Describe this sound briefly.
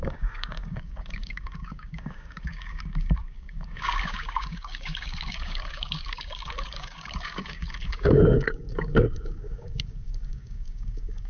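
Muffled underwater gurgling and water movement heard through an underwater camera.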